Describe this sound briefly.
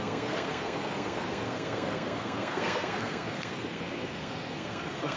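Steady rush of water from a waterfall and its stream.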